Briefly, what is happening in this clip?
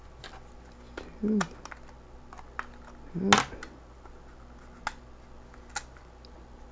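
Scattered small clicks and taps of a small screwdriver and plastic flashlight housing parts being handled on a work mat.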